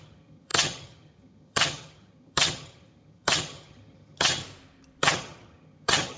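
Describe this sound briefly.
Semi-automatic HK416 .22 LR rifle fired through a YHM Phantom 22 suppressor.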